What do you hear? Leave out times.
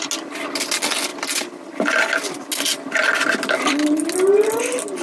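Lego bricks being handled and pressed together on a wooden table: faint, irregular small plastic clicks and rattles as pieces are picked up and snapped onto the model.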